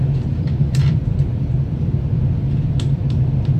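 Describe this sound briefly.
A steady low hum throughout, with about three short faint scratches as a wooden toothpick scrapes the coating off scratch-art paper.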